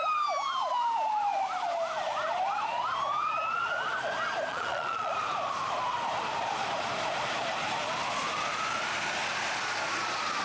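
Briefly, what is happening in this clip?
Vehicles driving through flood water, with rushing, splashing water over engine noise.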